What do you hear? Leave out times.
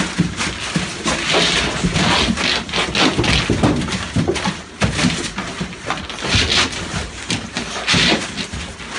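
Dogs scuffling on a newspaper-lined floor right at the microphone: paper crinkling under scrabbling paws, with fur rubbing against the phone. The rustles and knocks come in an irregular, continuous jumble.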